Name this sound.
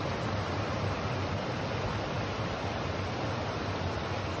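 waterfall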